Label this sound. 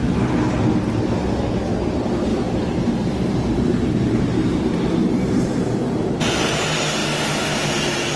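jet engine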